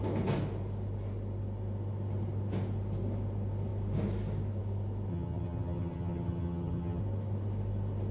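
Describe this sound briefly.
Steady low hum of kitchen machinery, with a few light knocks as fruit and a carved melon basket are handled on a cutting board.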